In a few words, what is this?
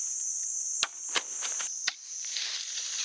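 machete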